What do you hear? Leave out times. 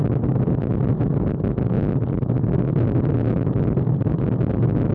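Steady wind rush and rolling road noise on a moving bicycle's Garmin VIRB action-camera microphone, heaviest in the low end.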